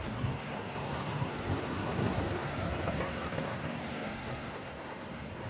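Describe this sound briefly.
HO scale model train, a DB class 78 4-6-4T tank locomotive hauling coaches, running along the track.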